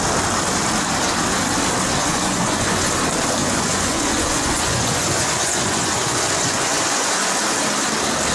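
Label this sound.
ambient noise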